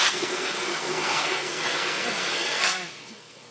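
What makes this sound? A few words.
steam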